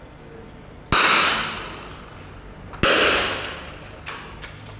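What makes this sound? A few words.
rifle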